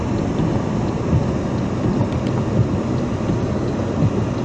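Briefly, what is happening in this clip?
Steady road noise inside a car driving on snow-covered streets: a constant rumble of the engine and tyres on slush, with a low hum underneath.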